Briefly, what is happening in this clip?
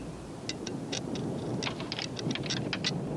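Car driving with a steady rumble, joined by a quick run of sharp clicks and knocks.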